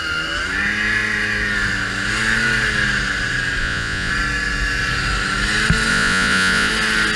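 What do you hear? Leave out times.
Ski-Doo Expedition Sport 550F snowmobile's fan-cooled two-stroke twin running under way, its pitch rising and falling again and again as the throttle is opened and eased.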